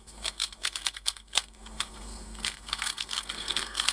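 QiYi Valk3 3x3 plastic speed cube being turned rapidly by hand: a quick, irregular run of plastic clicks and clacks from its layers snapping into place, coming faster in the second half.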